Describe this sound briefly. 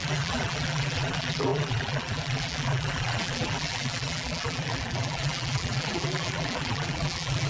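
Meat browning in deep hot oil in a cast-iron kazan for Uzbek pilaf: a loud, steady sizzle and hiss over a steady low hum.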